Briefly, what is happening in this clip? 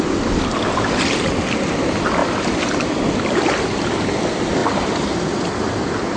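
Steady rush of a small mountain creek running over rocks, with a few faint ticks and splashes in it.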